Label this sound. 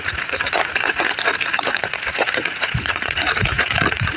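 thunder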